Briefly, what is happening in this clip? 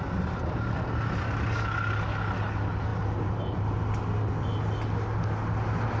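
Car driving along a road: a steady low engine hum under tyre and road noise, the noise swelling and easing a few times.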